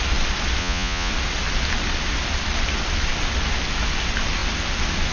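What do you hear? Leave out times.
Soft, steady rain falling: an even hiss with faint scattered drop ticks, over a low rumble.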